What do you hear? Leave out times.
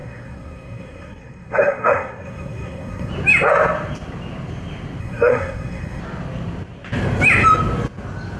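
A dog barking in short separate barks, about nine in all, some in quick pairs.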